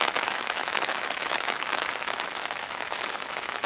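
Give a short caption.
Pouring rain falling steadily, an even, dense hiss of drops.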